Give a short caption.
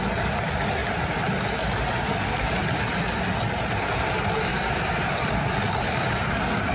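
Model freight train running past on sectional plastic-roadbed track.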